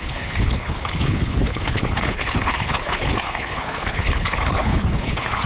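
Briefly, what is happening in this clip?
Mountain bike riding fast down a dirt singletrack: tyres running over dirt and loose stones, with frequent knocks and rattles from the bike over bumps, and wind rumbling on the microphone.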